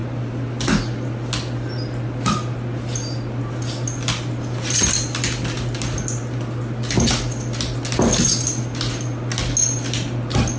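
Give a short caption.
Two small dogs playing on a hardwood floor: scattered clicks and taps of paws and claws, with collar tags jingling now and then, over a steady low hum.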